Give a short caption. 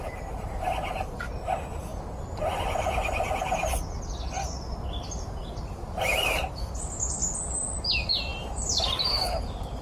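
Songbirds singing and calling: many short high chirps.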